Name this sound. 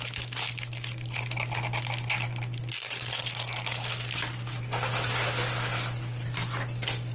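plastic wrapper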